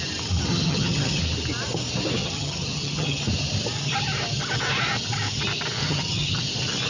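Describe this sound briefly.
Low murmur of a gathered crowd.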